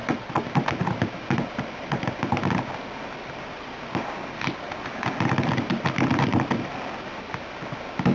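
Handling noise of gloved fingers working grease into a Maglite's plastic lamp-holder assembly: irregular small clicks and taps of fingertips on the plastic and the metal contact, with a stretch of rubbing and scratching about five to six seconds in.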